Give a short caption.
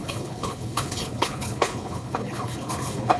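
Food sizzling on a teppanyaki griddle while metal spatulas click and scrape against the steel plate in irregular strokes.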